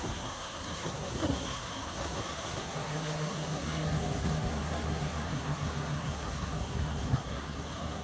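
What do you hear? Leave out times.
Wind buffeting the microphone.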